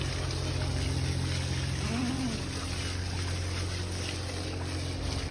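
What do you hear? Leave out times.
Water from a garden hose spraying and splashing onto a lamb's wool and the concrete floor as the lamb is washed, with a steady low hum underneath.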